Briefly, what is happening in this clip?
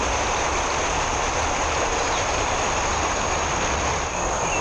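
Outdoor riverbank ambience: insects trill steadily in a high thin tone over an even hiss.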